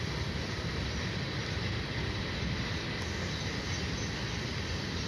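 Freight train cars rolling past, a steady rumble of wheels on rail that doesn't change.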